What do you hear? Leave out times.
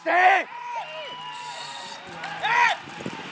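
Short shouted voice calls, rising and falling in pitch, from a carriage driver and groom steering a pony pair through a driving obstacle.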